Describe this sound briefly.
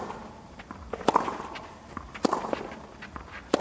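Tennis ball struck back and forth by racket strings in a baseline rally.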